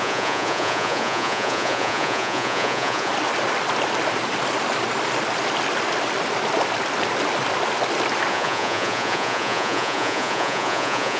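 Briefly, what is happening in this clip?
Mountain stream running over rocks, a steady rush of water.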